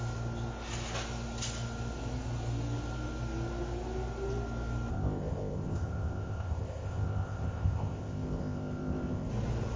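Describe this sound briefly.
Jomo Electric Railway 700 series (ex-Keio 3000 series) electric train running, heard from inside the car: a steady rumble of wheels on rail under a motor whine that rises steadily in pitch as the train gathers speed.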